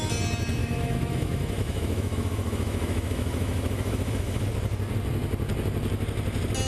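Motorcycle engine running steadily at a low, even cruise, heard from the bike itself, with a constant hum and no change in revs.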